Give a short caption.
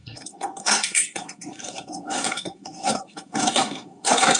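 A knife scraping and cutting away the edge of a drywall opening in a dozen or so short, irregular strokes, trimming the hole in the tough fiberglass-faced wall sheet so a metal electrical box will fit.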